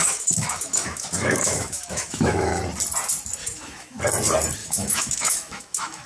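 An adult dog and a puppy playing rough together, with several bursts of play-growling and barking a second or so apart, then quieter scuffling.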